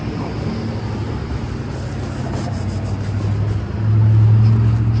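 A steady low engine hum, stepping up louder about four seconds in.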